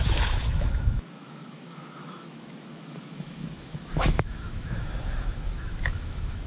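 A peacock bass splashes into the lake as it is released, over heavy wind rumble on the microphone. After the wind noise drops away abruptly, there is a single sharp click past the middle and a fainter one near the end.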